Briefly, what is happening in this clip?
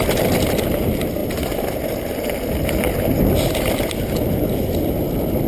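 Mountain bike riding fast down a rough dirt trail: a continuous rumble of tyres and wind on the camera microphone, with frequent rattling clicks from the bike over bumps.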